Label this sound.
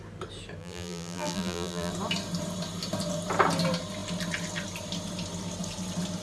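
water tap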